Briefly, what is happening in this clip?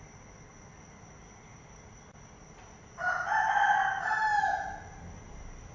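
Rooster crowing.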